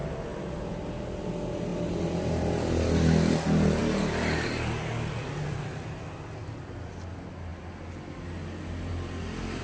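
Road traffic passing close by: a truck's engine fades away at the start, another vehicle swells and passes about three seconds in, and a steady traffic rumble fills the gaps.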